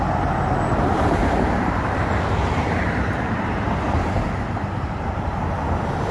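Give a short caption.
Street traffic.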